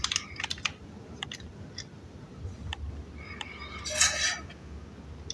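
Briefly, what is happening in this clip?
Small plastic clicks and taps as the parts of a toy train coach are handled and fitted together, a quick run of them early on.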